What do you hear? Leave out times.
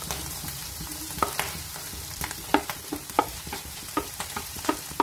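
Pork pieces sizzling steadily in a frying pan as chopped onion, cabbage, green chilli and ginger are scraped into it off a plate with a wooden spatula.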